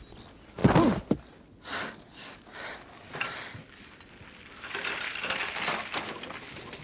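A man grunts loudly as he is thrown down onto dirt about half a second in, followed by a few scattered knocks. Near the end a metal wheelchair rattles and scrapes over the dirt for a couple of seconds as it is shoved over.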